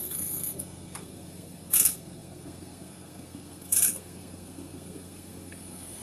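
Komatsu PC45MR mini excavator's diesel engine running steadily as it digs, with three short, sharp high-pitched bursts about two seconds apart, near the start, about one and a half seconds in and about three and a half seconds in, which are the loudest sounds.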